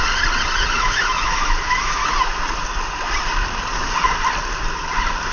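Spinning reel being cranked to bring in a hooked Arctic char, its gears whirring unevenly, over a steady noise of wind and water.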